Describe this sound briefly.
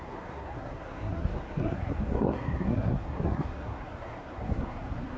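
Outdoor city ambience: a steady low rumble with wind on the microphone and a few louder stirrings.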